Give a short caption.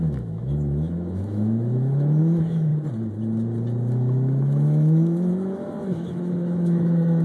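Mitsubishi 4G63 inline-four engine of a DSM car heard from inside the cabin.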